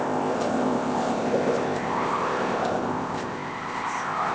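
Steady rush of road traffic passing close by.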